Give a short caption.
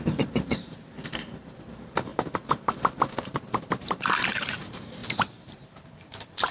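Water splashing in a small pool as a baby slaps it with its hands: scattered small splats and drips.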